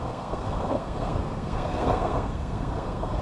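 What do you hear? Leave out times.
Small waves washing onto a sandy beach in repeated surges, with an onshore wind rumbling on the microphone.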